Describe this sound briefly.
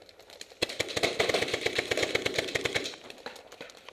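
Paintball markers firing in rapid strings of shots.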